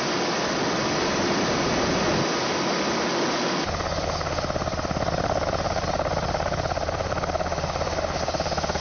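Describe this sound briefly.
Coast Guard Jayhawk helicopter running: steady loud engine whine and rotor noise, heard from inside the cabin.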